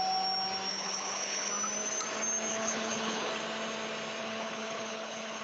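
Sun Joe 9-amp electric garden tiller running under load, its motor whining steadily as the steel tines churn through loose soil, growing a little quieter near the end.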